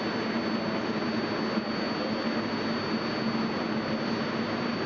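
Steady, even mechanical drone with a constant low hum and a thin high whine, carrying through an underground subway station while the track stands empty.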